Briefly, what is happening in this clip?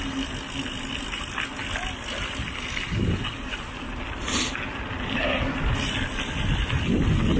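Mountain bike being ridden.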